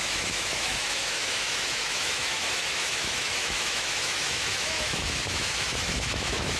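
Heavy rain pouring down in a steady hiss. From about halfway through, gusts of strong wind add a low, uneven rumble.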